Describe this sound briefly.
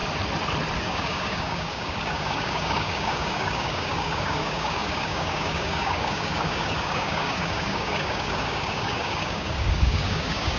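Water spilling over the weir boards of a salmon hatchery channel: a steady rush and splash.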